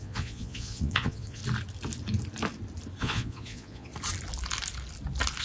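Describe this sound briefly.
Jjajangmyeon noodles being mixed into thick black bean sauce with wooden chopsticks in a bowl: a continuous run of sticky, wet smacking and small clicks.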